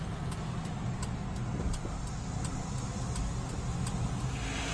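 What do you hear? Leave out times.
Heavy truck engine running steadily as it tows a building on a house-moving trailer, with tyre and road noise.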